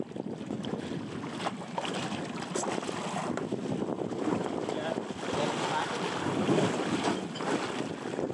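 Wind buffeting the microphone over the wash of water against a small boat's hull, with a few short knocks.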